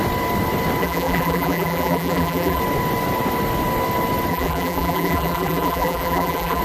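Steady aircraft engine drone, a deep rumble with a high, even whine over it, heard from the aircraft filming from the air.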